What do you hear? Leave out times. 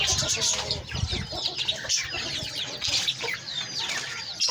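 A colony of budgerigars chattering and chirping, mixed with the peeping of young chicks.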